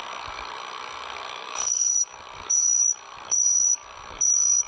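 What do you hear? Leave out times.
Model Q series V-twin steam engine running steadily.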